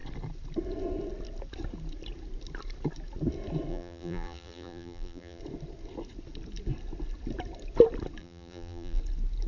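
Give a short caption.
Muffled underwater sound of snorkeling, heard through a waterproof camera housing just below the surface.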